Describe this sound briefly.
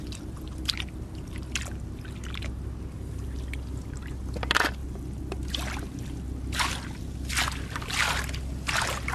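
Rubber boots wading through shallow floodwater among marsh plants.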